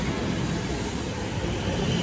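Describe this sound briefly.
South Western Railway Class 444 electric train running along the platform, its wheels rumbling on the rails.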